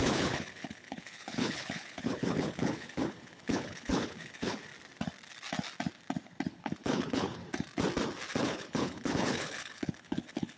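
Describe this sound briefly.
Consumer fireworks cake going off: a rapid, continuous string of shots and crackling bursts.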